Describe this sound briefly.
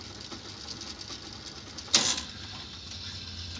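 A machine running: a low hum with a fine rapid flutter.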